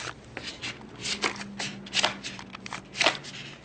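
Paper banknotes being counted by hand: a quick, irregular series of crisp flicks and rustles as the bills are thumbed through.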